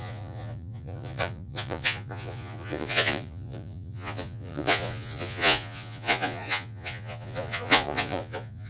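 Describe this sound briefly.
Packaging being handled and opened by hand: irregular clicks, crackles and knocks, some sharp, scattered throughout, over a steady low hum.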